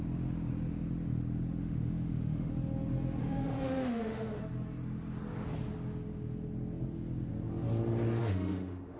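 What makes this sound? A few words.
motorcycle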